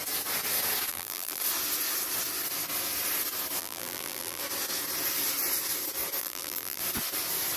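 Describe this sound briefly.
Oxy-fuel gas torch flame hissing steadily while it heats the bent steel front mounting plate of a skid steer, softening it so it can be bent back straight.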